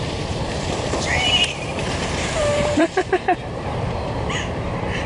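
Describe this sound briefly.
Steady wind-like rushing on the microphone with brief voices.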